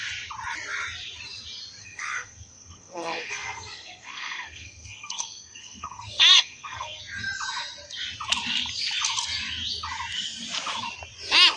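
Common hill myna vocalising: a run of short chattering, speech-like babbling notes, broken twice by a loud, shrill up-sweeping whistle, once about halfway through and again near the end.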